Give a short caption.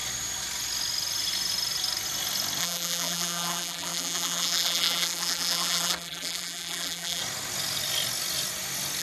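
Cordless hammer drill, run without hammer mode, grinding a masonry bit down through several layers of overlapping roof tiles toward the roof batten.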